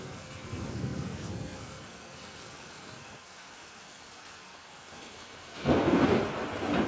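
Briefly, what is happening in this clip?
Thunderstorm: steady rain hissing throughout.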